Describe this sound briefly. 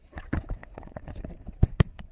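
Water sloshing and gurgling around a camera held underwater while snorkeling, with many irregular sharp clicks and knocks.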